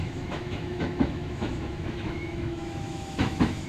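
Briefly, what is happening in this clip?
Running sound heard inside a Kintetsu 8000 series electric train motor car: a loud low rumble of wheels and running gear, with clacks from the rail joints.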